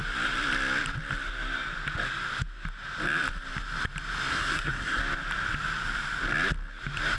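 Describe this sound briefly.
Honda CRF250 dirt bike's single-cylinder four-stroke engine being ridden hard, revving up and dropping back again and again as the throttle opens and closes, heard from the rider's helmet.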